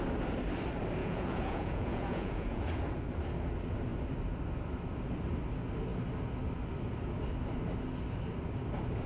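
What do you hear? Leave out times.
Tokyo Metro Marunouchi Line subway train running steadily along the track, heard from inside the front car.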